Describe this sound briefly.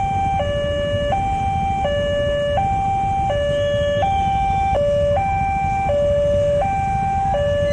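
Railway level-crossing alarm sounding two alternating tones over and over, over the steady low rumble of passing trains and waiting motorcycles.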